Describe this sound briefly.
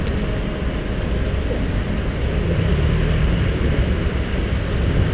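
A car running as it creeps slowly forward, heard through a camera mounted on its hood.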